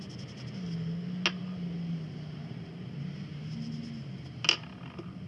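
Metal tensioner bolts being handled and set down on a wooden workbench while they are cleaned. There are two sharp knocks, about one and a half seconds in and again about four and a half seconds in, over a low steady hum.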